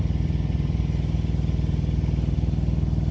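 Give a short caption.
A steady low engine hum with a rumble, running unchanged throughout.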